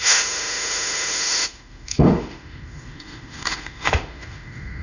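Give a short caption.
A metal pick clicks and scrapes against the metal of an opened fuel pump body, clearing rust and sediment out of the pump's inlet and valve pockets, with sharp clicks in short clusters.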